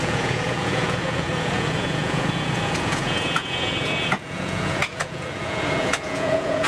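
Busy street background of traffic and distant voices, with a few sharp knocks of a butcher's knife against a wooden log chopping block in the second half.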